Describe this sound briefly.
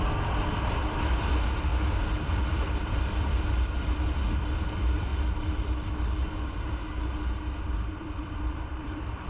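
Motorcycle running at a steady cruising speed, a constant engine drone mixed with heavy wind and road noise.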